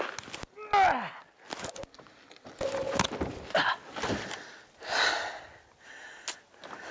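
A man grunting and breathing hard with effort as he heaves a heavy hardwood log up onto a pickup truck bed. Scattered knocks and scrapes come from the log and its bark catching on the truck.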